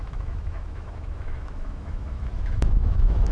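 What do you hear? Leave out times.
Wind rumbling on the microphone.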